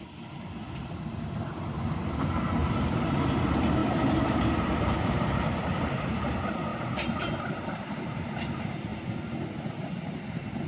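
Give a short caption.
Passenger train passing close by on the rails.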